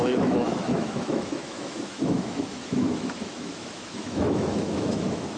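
Strong storm wind gusting against the camcorder microphone near a tornado, a loud rushing rumble that swells in several surges over a steady hiss.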